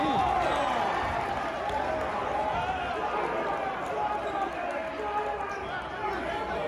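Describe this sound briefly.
Basketball bouncing on a hardwood gym floor during play, under the indistinct chatter of spectators echoing in a large gymnasium.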